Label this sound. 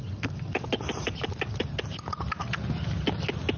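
calling clicks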